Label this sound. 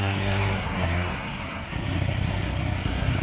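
tractor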